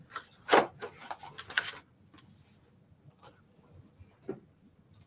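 Stiff plastic quilting templates being picked up and handled: a few scattered light taps and clicks, the sharpest about half a second in.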